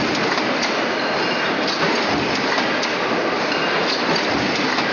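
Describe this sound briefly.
Multi-station transfer stamping press running in production: a loud, steady metallic clatter.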